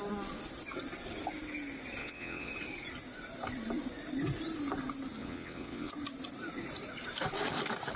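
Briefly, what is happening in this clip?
Outdoor ambience of a steady high-pitched insect drone with scattered bird chirps.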